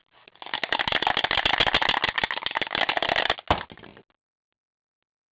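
A die rattling as it is shaken in a clear plastic cup, a rapid clatter of clicks for about three seconds, ending with one sharper knock before it stops.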